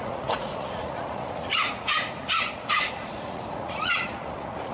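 Sharp dog barks: a single bark, then four in quick succession about one and a half seconds in, then one more near the end, over a steady background noise.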